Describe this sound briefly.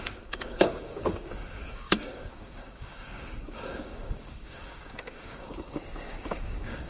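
Hardtail mountain bike ridden over dirt jumps and grass trail: tyres rumbling on the ground, with the bike rattling and knocking over bumps and landings, and heavy wind rumble on the microphone.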